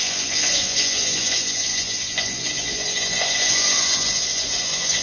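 Ghee sizzling steadily in an aluminium pot with whole spices and curry leaves frying in it: the tempering (tadka) for a dal.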